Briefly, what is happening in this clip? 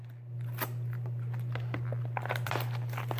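Plastic-and-card blister packaging of swim goggles crinkling, crackling and snapping in irregular bursts as it is pried and cut open by hand. A steady low hum runs underneath.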